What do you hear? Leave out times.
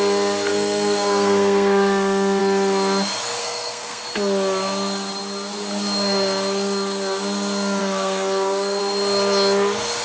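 Upright bagless vacuum cleaner running with a loud, steady motor whine whose pitch dips and shifts briefly a few times.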